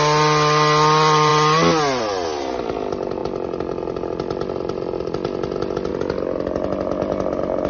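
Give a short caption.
Echo CS-345 two-stroke chainsaw, just back running after a carburetor cleaning, revving up and down.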